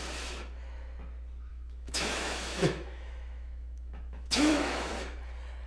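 A man's loud, breathy exhalations, three huffs about two and a half seconds apart, the first with a little voice in it, as he blows into an imaginary wind instrument.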